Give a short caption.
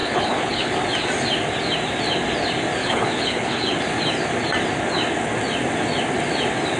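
Besan-coated potato fingers deep-frying in hot ghee in an iron kadhai, a steady sizzle.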